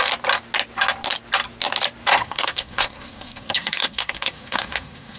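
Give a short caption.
Wooden utensils dropped one by one into a plastic tote, clattering against the plastic and each other in many irregular clicks and knocks.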